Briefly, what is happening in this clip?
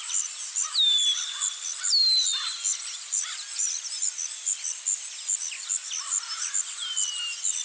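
Outdoor nature ambience.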